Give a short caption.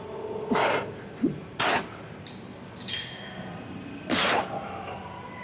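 A person's short, forceful exhalations, like breath pushed out on lifting reps.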